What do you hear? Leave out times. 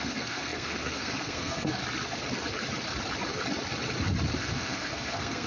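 Steady rush of running water.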